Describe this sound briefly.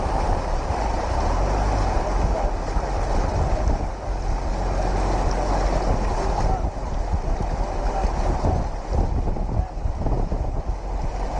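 Flood water surging and splashing along the side of a 4x4 as it pushes through deep standing water on a road, with a steady low rumble underneath.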